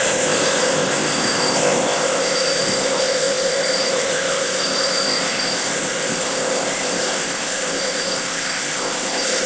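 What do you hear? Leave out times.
Vacuum cleaner running steadily, a constant rushing drone with a steady whine on top, as its floor nozzle is worked over carpet.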